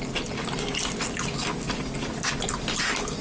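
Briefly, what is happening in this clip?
Two people biting into and chewing sauced bone-in chicken wings, close-miked. Scattered mouth clicks and smacks.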